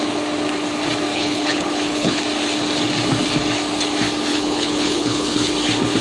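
Raw ground pork sizzling over high heat in a wok with oil and dried shrimp, a wooden spatula scraping and breaking up the meat, over the steady hum of an induction cooktop.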